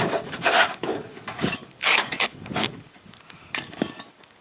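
Metal roof flashing scraping against asphalt shingles as it is worked up underneath them: about five short scraping strokes, then quieter, with a single click about four seconds in.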